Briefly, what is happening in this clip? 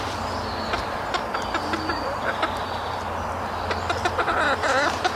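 Chickens clucking now and then.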